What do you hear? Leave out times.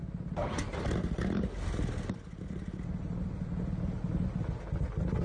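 1905 Fiat Isotta-Fraschini racing car's engine being started.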